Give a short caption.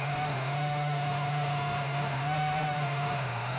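Two-stroke chainsaw idling, blipped up to high revs several times in short bursts.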